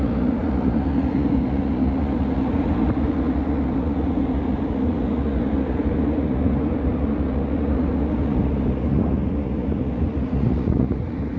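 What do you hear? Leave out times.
Steady drone of a ferry's onboard machinery and ventilation fans, a low rumble with a constant two-note hum.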